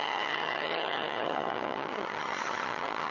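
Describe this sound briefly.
A light rail train rolls past close by on steel rails, with steady high-pitched wheel squeal over the rumble.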